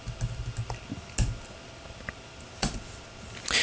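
A few faint, separate computer keyboard key presses, single clicks about a second apart.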